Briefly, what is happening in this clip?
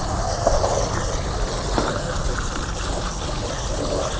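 Garden hose spray nozzle spraying water onto a CRT monitor's circuit board, rinsing off the cleanser.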